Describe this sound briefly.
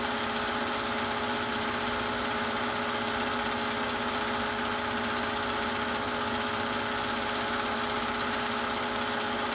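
Super 8 film projector running: a steady motor hum with a few fixed tones that never change in pitch or level.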